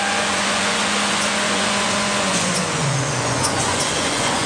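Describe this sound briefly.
CNC wood machining centre running with a steady hiss of dust extraction; the router spindle's whine holds one pitch.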